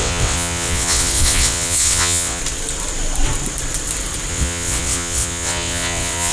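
Turmeric-leaf-wrapped fish parcels sizzling and crackling on a hot grill pan, with light clicks and scrapes as silicone tongs turn them over.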